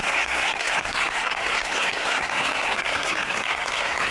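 Audience applause: many hands clapping steadily after a reading.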